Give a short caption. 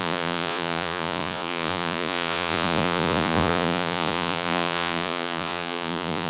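Sea surf washing and breaking against the rocks below, swelling and easing in two long surges, with wind on the microphone.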